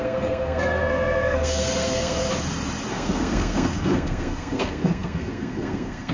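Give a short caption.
Hankai Tramway tram Mo 603 heard from the cab.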